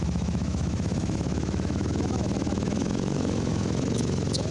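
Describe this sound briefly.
Steady low rumble of a running engine, unchanging in level.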